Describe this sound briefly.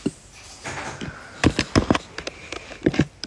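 Irregular clicks and taps on a smartphone being tapped and handled close to its own microphone, coming in small clusters.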